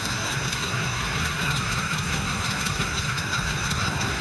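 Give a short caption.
Claas Arion 440's 4.5-litre four-cylinder diesel engine running steadily while the tractor drives a rotary tedder through cut grass.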